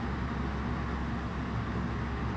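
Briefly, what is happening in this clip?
Steady low rumble and hiss from inside a stationary car, with no distinct knocks or cart clatter.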